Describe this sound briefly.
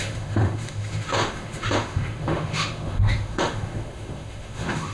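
Three-week-old Cavalier King Charles Spaniel puppies squeaking and whimpering in short, scattered bursts, about ten of them, as they crawl over one another.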